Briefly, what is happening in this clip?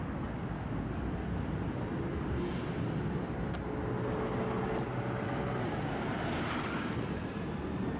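Steady city street traffic, cars and a truck passing.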